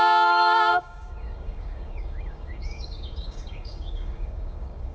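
A woman's sung note, held steady for about a second and then cut off abruptly. After it, birds chirp and sing over a low rumble of outdoor background noise.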